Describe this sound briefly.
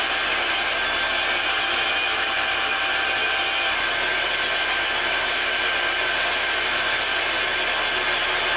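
Grizzly mini lathe running steadily, with a steady motor whine, while abrasive paper is held against a spinning brass ring, adding a continuous sanding hiss.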